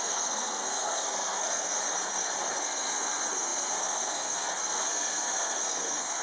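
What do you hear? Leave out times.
Pilatus PC-7 turboprop trainers taxiing past one after another. Their PT6A turbine engines and propellers make a steady rushing hiss with a thin high whine.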